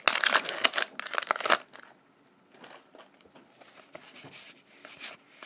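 Shiny Magic: The Gathering booster pack wrapper crinkling loudly as it is torn open, for about two seconds. Then quieter rustling as the cards are slid out and handled.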